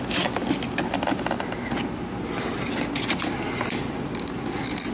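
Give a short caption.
Hands refitting the ASC actuator, its cable and electrical connectors in a car's engine bay: irregular clicks, taps and light rattles of plastic and metal parts.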